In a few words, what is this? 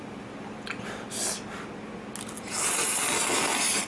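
slurping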